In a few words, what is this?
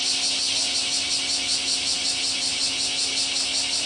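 cicada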